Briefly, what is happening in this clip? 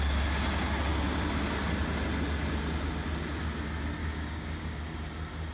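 Class 158 diesel multiple unit's underfloor engines running under power as it passes close by and pulls away.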